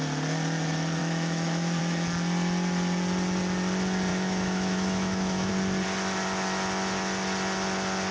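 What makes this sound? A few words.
radial engine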